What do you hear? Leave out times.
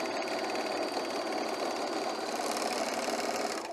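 Juki MO-1000 serger stitching through fabric in two steady runs.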